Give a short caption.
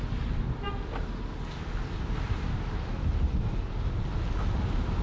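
Steady low rumble of a car driving slowly, with wind noise on the microphone.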